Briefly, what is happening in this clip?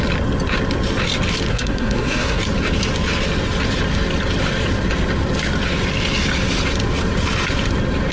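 People eating in a car: chewing, with small clicks and crackles of paper wrappers and napkins, over a steady low rumble.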